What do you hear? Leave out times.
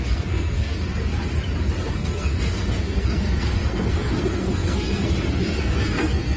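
Freight train's open-top coal cars rolling past: a steady rumble of steel wheels on rail, with a few faint clicks scattered through it.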